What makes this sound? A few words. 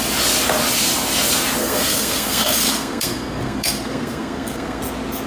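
spray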